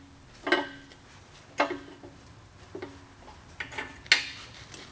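Metal clinks: about six sharp taps at irregular intervals, each ringing briefly at the same pitch.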